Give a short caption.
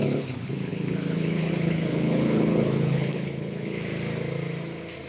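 An engine running steadily, with two sharp clicks along the way.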